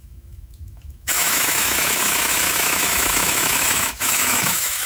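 Saker 4-inch battery-powered mini chainsaw starting up about a second in and cutting into an overhead tree branch, with a steady high whine. It stops briefly about four seconds in, then runs again.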